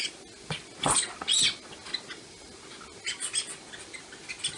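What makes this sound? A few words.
squeaky toy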